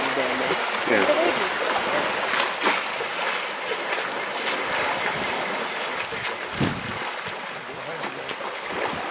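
African elephants splashing and sloshing about in a muddy waterhole as they wallow: a steady wash of water noise with scattered short splashes.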